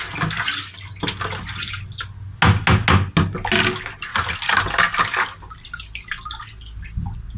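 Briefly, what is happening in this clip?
Skinned rabbit carcasses being rinsed by hand in a basin of water: water sloshing and splashing in bursts with quieter pauses between, and a few sharp knocks.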